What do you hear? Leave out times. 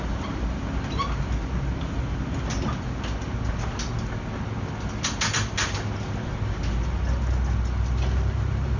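Volvo city bus heard from inside near the front.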